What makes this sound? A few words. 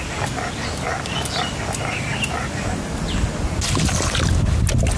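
water pouring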